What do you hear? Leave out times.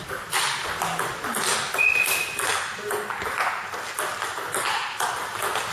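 Table tennis rally: the ball clicks in quick irregular succession off the bats and the table top, each click ringing briefly in the hall. One bat is faced with Nittaku Monophonic inverted rubber under test.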